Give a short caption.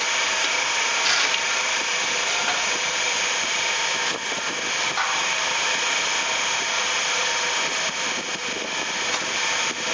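HJM 6 MPP hydraulic paving-block press running: a steady mechanical hum from its electric motor and hydraulic pump, with several steady tones in it. Scattered clicks and knocks from the press and mould are heard over the hum.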